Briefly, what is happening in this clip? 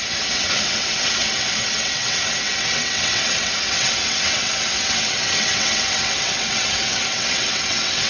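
Avro Vulcan's Rolls-Royce Olympus turbojets running steadily, heard from inside the cockpit: constant loud jet noise with thin, high-pitched whines held at an even pitch.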